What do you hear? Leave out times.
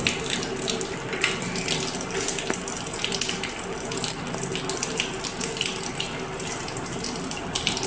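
Running water pouring steadily onto a wet parakeet and its wire cage during a bath.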